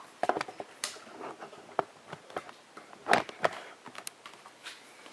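Handling noise of a hand-held video camera being carried and set down: scattered clicks, rustles and knocks, the loudest knock a little before three and a half seconds in as it comes to rest.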